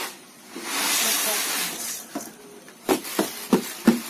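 Raw rice poured from a bamboo winnowing tray into a steel bowl: a loud hiss of grains sliding off the tray and pattering into the bowl for about a second. Near the end comes a run of about six sharp knocks as the tray is tapped against the bowl to shake off the last grains.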